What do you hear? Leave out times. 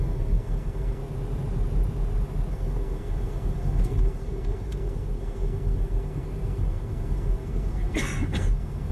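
Car interior road noise while driving: a steady low rumble of engine and tyres with a constant hum, heard from inside the cabin.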